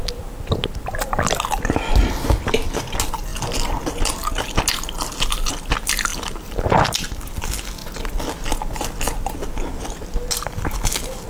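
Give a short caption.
Close-miked biting and chewing of a large baked biscuit: a steady run of small crunching clicks.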